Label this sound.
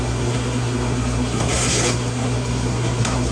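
cordless drill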